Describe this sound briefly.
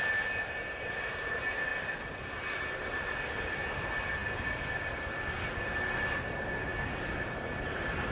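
Twin General Electric J79 turbojets of an F-4EJ Kai Phantom running at low power with a steady jet roar and high whine, as the jet moves from the last-chance check out toward the runway.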